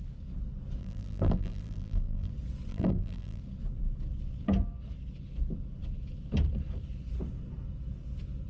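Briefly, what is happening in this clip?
Car wash running over a van, heard from inside the cab.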